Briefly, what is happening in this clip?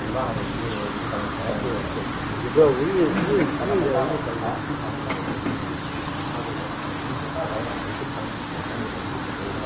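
Insects trilling steadily in the grass, a constant high-pitched two-tone buzz.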